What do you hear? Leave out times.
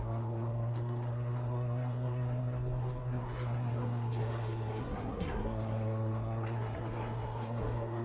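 K24 four-cylinder engine of a swapped EK Honda Civic running on a lap.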